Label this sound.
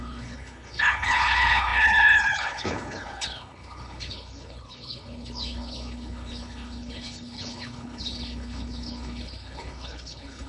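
rooster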